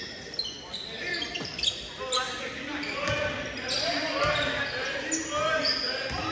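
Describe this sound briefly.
Basketball bouncing on a gym's hardwood floor during play, the thuds echoing in the large hall, amid indistinct shouts and voices from players and spectators.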